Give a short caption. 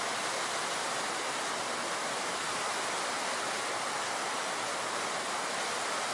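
Steady rush of water flowing in a shallow stream, an even, unbroken hiss of running water.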